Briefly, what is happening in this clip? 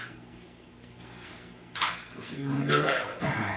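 HO-scale slot cars running on a plastic slot-car track.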